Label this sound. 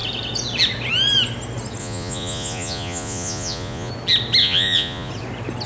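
great kiskadee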